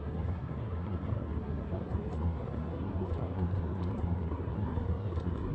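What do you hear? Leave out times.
Steady road and engine noise inside the cabin of a car driving at speed, a constant low rumble with no change in pace.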